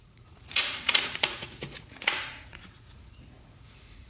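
A handful of light clicks and taps of small metal transmission parts and hand tools being handled over a 4L80E valve body, all within the first two and a half seconds or so.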